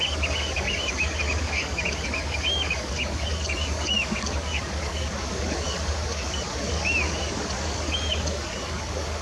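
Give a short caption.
Flock of red knots calling.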